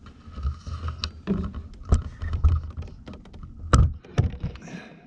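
Irregular knocks and clicks of gear being handled in an open canoe, the sharpest about two and four seconds in, over a low rumble.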